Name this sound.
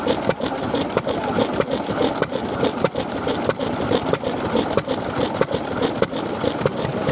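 stationary engine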